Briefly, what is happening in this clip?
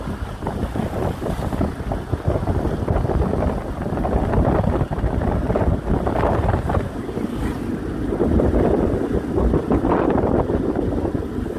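Steady rumble of a moving vehicle's engine and road noise, with wind buffeting the microphone.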